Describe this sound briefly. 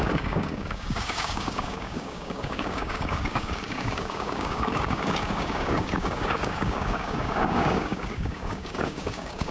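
Mountain bike rolling downhill over loose stones and dry leaves: tyres crunching and the bike rattling, mixed with wind buffeting the microphone.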